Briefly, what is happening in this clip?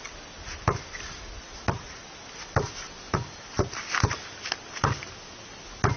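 A basketball bouncing again and again on a hard surface.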